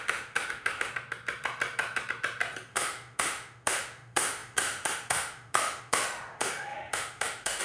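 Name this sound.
tapping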